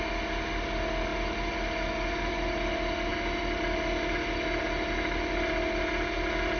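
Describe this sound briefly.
Lathe switched on with a click.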